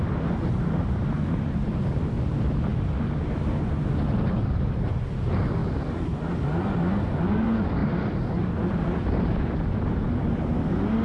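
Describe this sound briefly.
Jet ski engine running steadily at speed under the rush of water and wind on the microphone.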